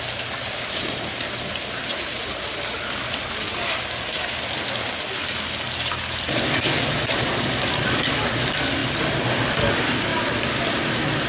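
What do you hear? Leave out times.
Tteokgalbi (minced-meat patties) sizzling in fat on a flat steel griddle: a steady frying hiss.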